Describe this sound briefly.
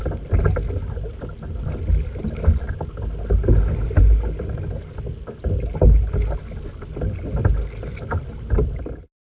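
Kayak being paddled: the paddle splashes and water slaps against the hull, picked up by a GoPro mounted on the deck, with a heavy low rumble throughout.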